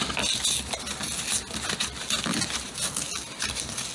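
Hands handling and opening a cardboard collector box, with irregular light rustling and small taps and crinkles of the cardboard.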